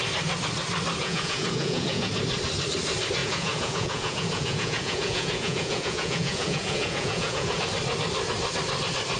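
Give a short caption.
Peppercorn A1 Pacific steam locomotive 60163 Tornado hauling its train at speed, a fast, even rhythm of exhaust beats over steady wheel and rail noise, heard from beside an open coach window.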